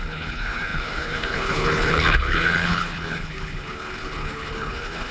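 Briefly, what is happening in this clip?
Small single-cylinder four-stroke Honda dirt bike engines revving up and down over and over during burnouts and donuts.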